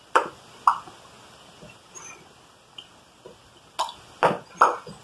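Lips smacking and popping apart as freshly applied liquid lipstick is pressed and spread: two wet pops near the start, then three more in quick succession about four seconds in.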